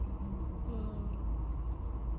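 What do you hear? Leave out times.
Steady low rumble of a car's cabin with the engine running.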